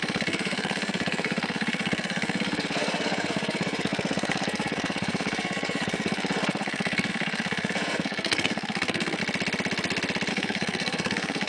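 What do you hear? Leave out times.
Wheel Horse garden tractor's engine running steadily as the tractor is driven.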